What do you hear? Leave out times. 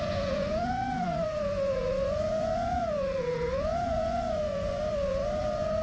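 FPV racing quadcopter's motors and propellers whining in one continuous tone that wavers up and down in pitch as the throttle changes.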